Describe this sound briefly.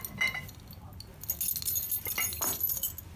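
A bunch of keys jangling as it is put down, along with glass bottles of whisky clinking in a shopping bag. A few light clicks come first.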